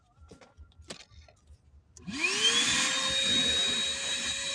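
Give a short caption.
A few faint clicks and knocks.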